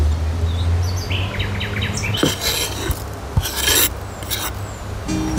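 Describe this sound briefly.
A knife scraping grated lemon zest off a wooden cutting board into a glass bowl: a few short rasping scrapes with one sharp knock, while small birds chirp in the background.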